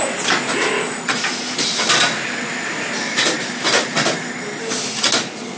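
Steady hum of a screen-printing conveyor dryer running, broken by about nine sharp clicks and knocks.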